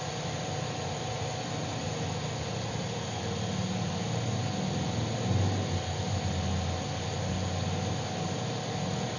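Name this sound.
machine hum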